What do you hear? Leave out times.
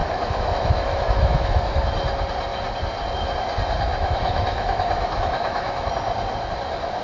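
Steady outdoor city background: a constant mechanical hum, with wind gusting on the microphone in uneven low rumbles.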